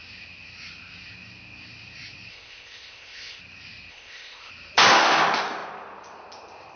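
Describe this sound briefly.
Bersa Thunder 380 Plus pistol firing a .380 ACP round.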